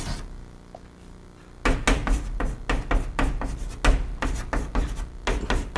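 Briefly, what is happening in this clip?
Chalk tapping and scratching on a blackboard as characters are written stroke by stroke in quick short strokes.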